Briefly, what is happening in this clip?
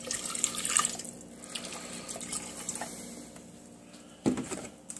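Milk being poured from a plastic jug into a saucepan of soup: a pouring, splashing run of liquid, with a few sharp knocks as the jug and its cap are handled.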